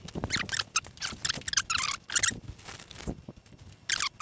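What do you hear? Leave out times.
Irregular short squeaky, crinkling rustles of plastic as a car wiring loom is handled and worked into corrugated split conduit.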